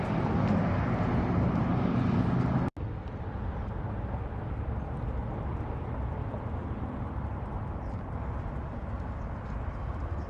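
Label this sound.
road traffic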